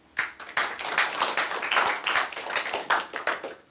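Audience applauding, starting about half a second in and dying away near the end.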